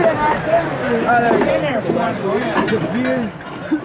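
A man's voice, a rodeo announcer calling the action, with words too unclear to make out and some background chatter; it fades near the end.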